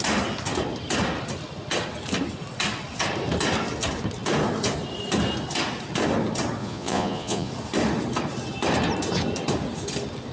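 A steady series of sharp knocks, evenly spaced at a little more than one a second.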